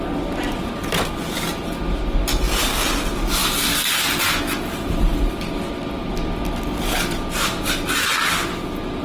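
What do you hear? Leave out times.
Hands handling dry clay and fired ceramic pieces on a worktable.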